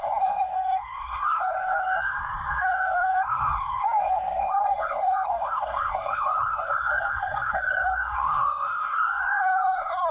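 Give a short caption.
Sirens of parked fire-service vehicles sounding together, as a salute to a fallen firefighter.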